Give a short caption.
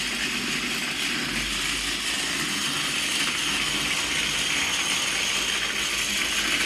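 Battery-powered Tomy TS-10 Toby the tram engine toy train running on plastic track: a steady whir of its small motor and gears, swelling slightly and easing as it goes round the loop.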